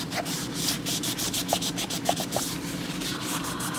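Bounty paper towel rubbed briskly over an iPhone 7's aluminium back and edge, many quick scrubbing strokes with a few small clicks of fingers against the phone.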